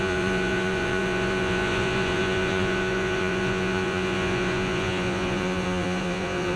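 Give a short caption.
Suzuki 40 hp outboard motor running steadily at cruising speed, pushing a jon boat along.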